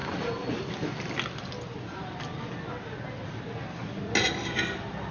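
Metal ladle working in a pot of soup broth, with faint clinks against the pot and two sharper clinks a little before the end.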